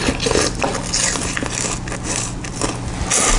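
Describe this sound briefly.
Close-up biting and chewing of peeled sugarcane: crunchy, juicy bites in irregular bursts.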